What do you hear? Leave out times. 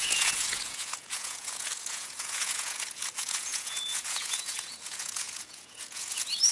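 Small birds chirping in short, scattered calls over a dense, crackling rustle.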